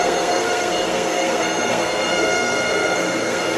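Hydraulic forging press's pump motor running at idle: a steady hum with a constant whine over it.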